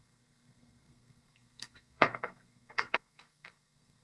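A few short, sharp clicks and taps about two seconds in, the loudest first, from a pair of eyeglasses being handled and set down; otherwise near silence with faint room hiss.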